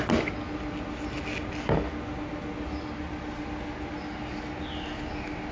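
A few sharp knocks of a toddler's plastic plate and fork being handled on a high-chair tray: one right at the start, the loudest about a third of a second in, and another near two seconds. A faint steady hum runs underneath.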